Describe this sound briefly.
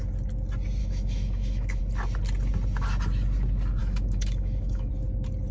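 A man chewing food while a clear plastic fork scrapes and clicks against a cardboard food box.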